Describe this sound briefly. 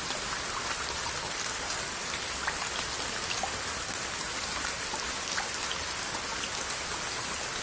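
Steady rain falling on glazed earthenware crocks: an even hiss of rainfall with many small, scattered drop ticks on the jars and their lids.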